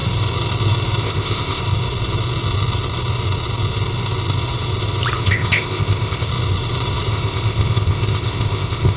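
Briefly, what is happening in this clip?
Water dripping from a wet hand into a bathtub: a handful of separate drops and small splashes.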